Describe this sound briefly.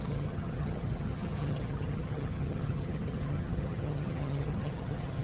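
Steady low drone of a large patrol ship's engines as she passes across the water, with wind noise on the microphone.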